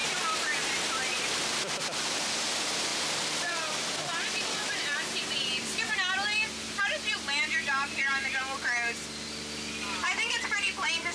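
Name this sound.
waterfall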